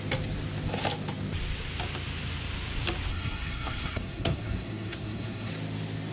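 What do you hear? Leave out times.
Hard plastic tubes of a Troy-Bilt 27cc gas leaf blower clicking and knocking as they are handled and fitted onto the blower housing. The clicks are scattered and irregular, over a steady low hum.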